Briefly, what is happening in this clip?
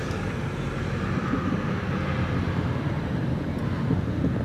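Car driving along a paved road, heard from inside the cabin with the windows down: a low engine hum under tyre and road noise that grows gradually louder as the car moves on.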